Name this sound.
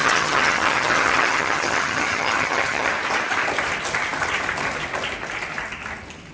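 applause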